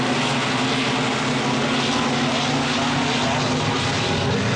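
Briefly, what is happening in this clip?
A pack of dirt-track stock cars racing, their engines running hard together. Several engine notes overlap and rise and fall as the cars go into and out of the turns.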